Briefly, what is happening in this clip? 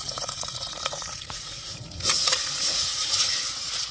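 Water bubbling in a pot.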